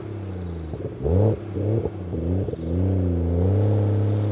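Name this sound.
car exhaust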